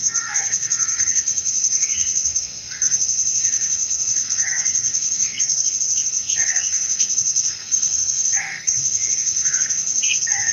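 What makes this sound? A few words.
birds and insects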